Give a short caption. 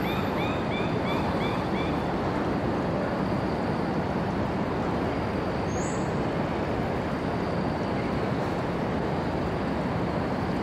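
Mountain forest ambience: a steady hiss with a faint continuous high drone. Birds call over it.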